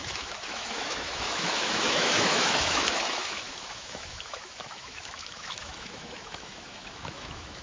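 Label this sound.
sea waves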